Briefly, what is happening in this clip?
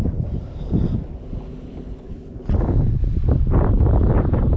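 Wind buffeting the microphone in uneven gusts.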